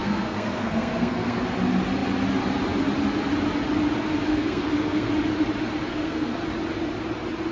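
Paris Métro Line 14 train standing at the platform with its doors open, giving a steady whirring hum. A low tone rises slowly in pitch through the middle, and the sound eases off slightly near the end.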